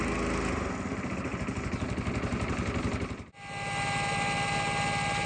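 Honda GX160 single-cylinder engine running a wheelbarrow air compressor's two-cylinder pump. After a cut about three and a half seconds in, the engine runs on steadily while a blowgun releases air with a hiss and a thin, steady whistle, the compressor taking up the load as the air is used.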